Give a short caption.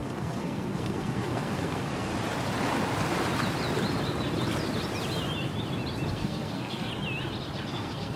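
Outdoor ambience.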